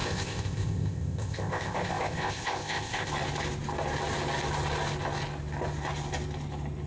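Boar-bristle shaving brush whipping shaving cream into lather in a bowl: quick, rhythmic swishing strokes, several a second. The lather is thick and on the dry side.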